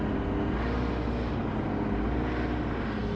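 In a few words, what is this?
paramotor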